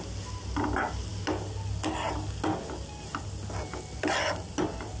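Spoon stirring and scraping chopped vegetables in a non-stick frying pan, about two strokes a second, over the sizzle of the vegetables frying.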